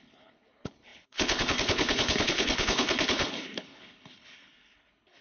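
A 7.62 mm belt-fed machine gun fires one long, even burst of about two seconds at roughly ten rounds a second, with a single sharp shot just before it. A few fainter isolated shots follow near the end, and each report echoes across the range.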